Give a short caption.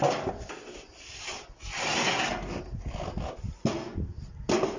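Irregular rubbing and knocking handling noise.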